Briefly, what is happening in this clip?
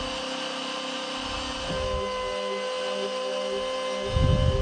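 Homemade CNC router's spindle running with a steady whine as a 3 mm upcut spiral bit mills a slot in wood. Three brief lower rumbles come through.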